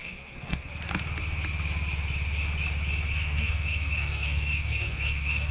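Night insect chorus: a steady, finely pulsing high trill at two pitches, with a low steady hum coming up about a second in.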